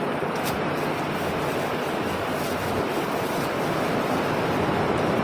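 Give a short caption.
Steady rush of sea waves and wind, with a few faint clicks.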